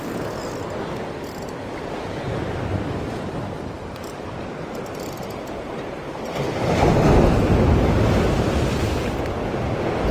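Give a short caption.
Sea waves washing and breaking against shoreline rocks, with wind buffeting the microphone.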